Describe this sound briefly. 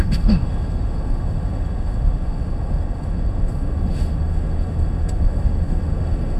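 Steady road noise inside a car cabin: tyres on wet highway pavement and the engine's low hum at cruising speed.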